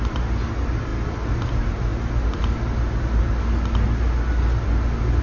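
Computer mouse clicking: short, sharp clicks spaced about a second apart, some in quick pairs, over a low steady hum.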